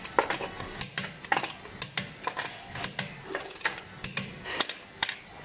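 Metal hand tool working at a car's front wheel: a rapid, irregular run of sharp metallic clicks and ticks, several a second.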